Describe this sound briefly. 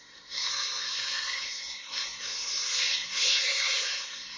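Kyosho FW-05RR nitro touring car's small glow engine revving hard, a high-pitched whine that climbs on each burst of throttle and drops away when the throttle is lifted, over and over.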